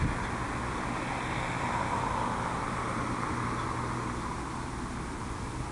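Steady hum of road traffic, with a brief gust of wind on the microphone at the start.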